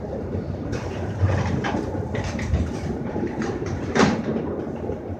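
Metra commuter train car heard from inside its vestibule while rolling: a steady low rumble from wheels on the track, with scattered knocks and rattles, the sharpest about four seconds in.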